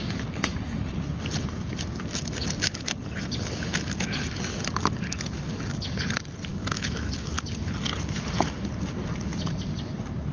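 Labrador puppies chewing and tugging at dry grass right by the microphone: irregular crackling, tearing and rustling of stems over a steady low rumble.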